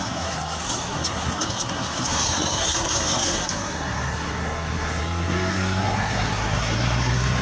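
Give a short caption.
Deutz Agrotron tractor engines running steadily, the pitch rising and falling as the engine works under load.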